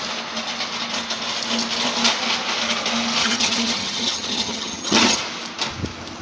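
Factory hall background noise with a faint steady hum, then one sharp knock about five seconds in, followed by a few softer clicks.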